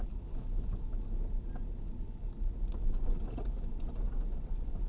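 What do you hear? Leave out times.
Off-road vehicle's engine running at low speed, heard from inside the cabin.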